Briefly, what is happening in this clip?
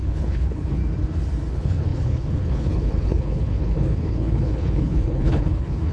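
Steady low rumble of a car's engine and road noise, heard from inside the cabin while driving in traffic.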